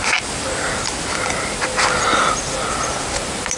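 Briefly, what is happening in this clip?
Nitrile-gloved hands handling a plastic oil filter housing while fitting a new seal onto it: soft rubbing and scraping.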